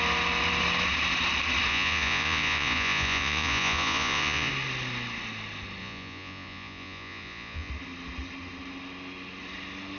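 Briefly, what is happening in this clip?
Formule Renault 2.0 race car's 2-litre four-cylinder engine heard from the cockpit with wind on the microphone.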